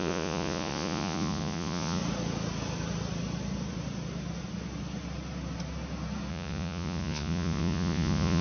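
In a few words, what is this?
vehicle engine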